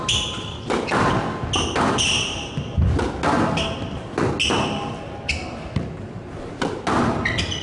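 Squash rally: sharp knocks of the ball off rackets and walls, about one every half second to second, with short high squeaks of shoes on the court floor between them.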